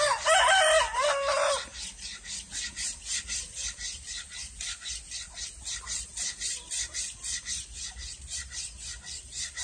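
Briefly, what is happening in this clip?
A steel blade sharpened by hand on a whetstone.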